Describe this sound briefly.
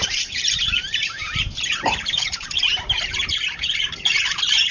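Budgerigars chattering: a dense, continuous mix of chirps, warbles and squawks.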